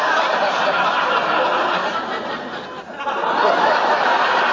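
Sitcom studio audience laughing: a long wave of crowd laughter that dies down about three seconds in, then swells again.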